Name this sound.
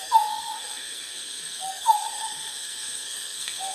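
bird call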